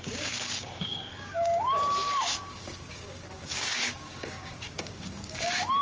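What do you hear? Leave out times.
Layers of pounded black ash being peeled off the log in long splints.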